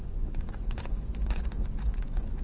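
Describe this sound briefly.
Car driving over a rough, rutted dirt track, heard from inside the cabin: a steady low road and engine rumble with many irregular clicks and rattles as it jolts over the surface.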